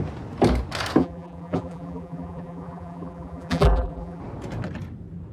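A handful of short, sudden knocks and rustles, unevenly spaced, with the loudest and deepest one about three and a half seconds in.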